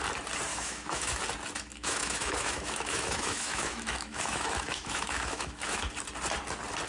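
Aluminum foil crinkling as it is stretched over a baking dish and crimped down around its rim by hand, in irregular bursts of crackling.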